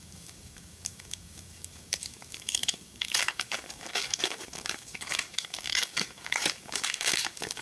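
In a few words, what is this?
wax paper wrapper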